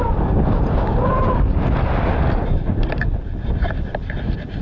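Wind buffeting the action-camera microphone at skiing speed, mixed with skis hissing and scraping over packed snow. About three seconds in the rush eases and short crackling scrapes of the skis on chopped-up snow come through.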